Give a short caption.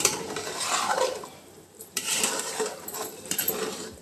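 Steel ladle scraping and clinking against a metal pot while stirring rice in hot water, in a few spells with short pauses between.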